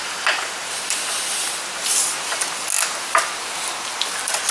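A socket wrench working bolts on the front gear housing of a bare Cummins 5.9 12-valve engine block: a few faint, scattered ratchet clicks and metal clinks, with a small cluster of clicks near the end.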